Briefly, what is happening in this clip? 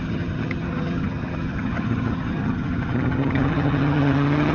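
Ducati 899 Panigale's L-twin engine at speed on track, its revs rising and falling through the corners with several sudden breaks in pitch as it shifts gear.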